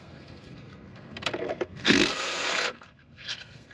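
Cordless impact driver running in one short burst, under a second long, about two seconds in, backing out a throttle-body bolt; a few light clicks of the tool and hardware come just before and after it.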